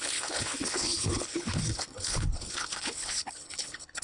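Sheets of paper rustling and crinkling as a letter is unfolded and handled, a dense run of crackles that dies away in the last second.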